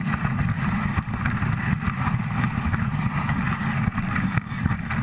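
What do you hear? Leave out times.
Dog sled under way: a steady low rumble and hiss of the runners sliding over snow, with wind on the microphone. It stays even throughout.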